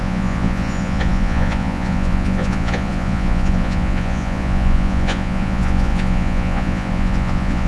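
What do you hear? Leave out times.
Steady low hum under a background noise, with a few faint scattered clicks.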